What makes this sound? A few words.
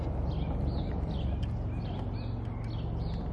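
bird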